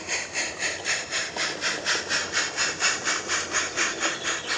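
Steady rhythmic steam-locomotive chuffing, about five or six hissy beats a second, from a battery-powered 16mm-scale model narrow-gauge locomotive as it runs across a small bridge with its goods train.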